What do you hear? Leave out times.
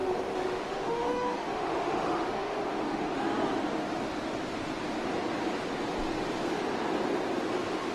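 Surf surging through a sea cave, a steady rush of churning water.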